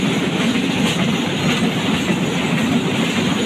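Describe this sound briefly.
Freight train of tank wagons rolling past close by: a loud, steady rumble of steel wheels running on the rails.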